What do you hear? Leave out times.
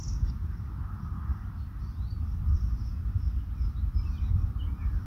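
Rural outdoor ambience.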